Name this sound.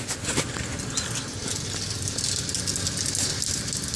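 handling noise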